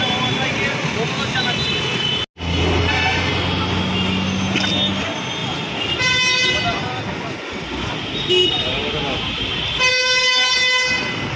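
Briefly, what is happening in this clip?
Street noise with many people talking, and vehicle horns honking several times.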